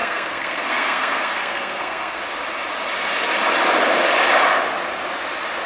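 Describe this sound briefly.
Airbus A380-861's four Engine Alliance GP7200 turbofans running as the airliner taxis.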